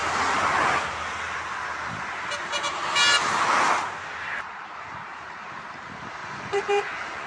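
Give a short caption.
Motorway traffic passing below, cars and lorries rushing by one after another.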